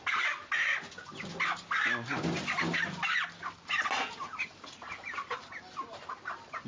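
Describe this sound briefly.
A flock of Ross 308 broiler chickens clucking and calling, many short overlapping calls coming one after another.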